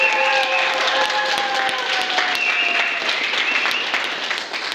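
Audience applauding, with held cheering voices over the clapping for the first few seconds; the applause thins out near the end.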